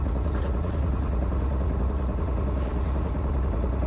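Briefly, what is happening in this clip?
Sailboat's inboard diesel engine running steadily under way, a constant low drone.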